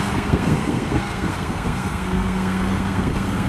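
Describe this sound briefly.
Diesel engines of a CAT 320D excavator and a tipping dump truck running steadily, with a low hum that swells and fades several times as the excavator works its hydraulics.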